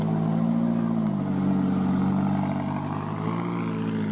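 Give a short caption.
McLaren 570S Spider's twin-turbo V8 pulling away at low speed, its exhaust note rising and dropping.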